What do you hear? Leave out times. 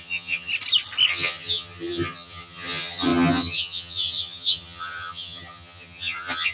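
Small birds chirping and twittering in quick, repeated high calls.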